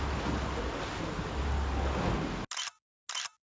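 Sea surf washing and rumbling in a rocky sea cave, with wind on the microphone. About two and a half seconds in, the sea noise cuts off abruptly and camera shutter clicks follow in an even series, about two a second, with silence between them.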